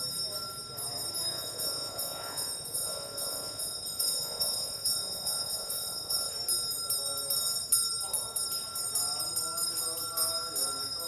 Pulau Pinang, George Town, Penang, Malaysia - drone log 23/02/2013 b
Goddes of Mercy Temple, bells
(zoom h2, binaural)
23 February 2013